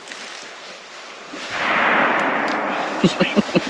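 A distant muzzleloader shot about two seconds in, a dull report that rolls and fades through the hills for about a second. Near the end comes a burst of laughter.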